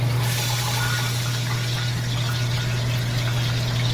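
Breaded mackerel fillets sizzling in hot frying oil, the sizzle growing brighter and louder about half a second in. A steady low hum runs underneath.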